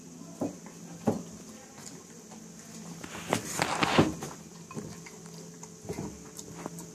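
Cat eating from a bowl: irregular wet chewing and smacking clicks, with a louder, noisier stretch about three and a half seconds in.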